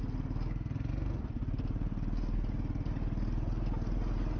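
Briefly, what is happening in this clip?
Off-road go-kart's small engine running steadily under throttle, close up, with wind rushing over the microphone as the kart drives over gravel and grass.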